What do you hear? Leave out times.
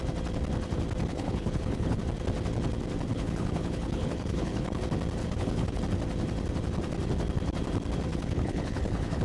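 Bell UH-1 Huey helicopter in flight, heard from inside the cabin: a steady, loud, rapid beat of the rotor blades over the turbine's thin steady whine.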